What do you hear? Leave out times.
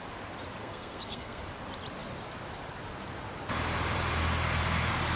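Steady outdoor background noise and hiss with a few faint, short high chirps early on.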